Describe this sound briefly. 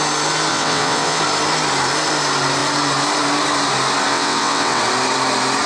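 A John Deere Super Stock pulling tractor's turbocharged methanol-burning engine running flat out under load as it drags the weight sled, a loud, steady engine drone with a high whine over it.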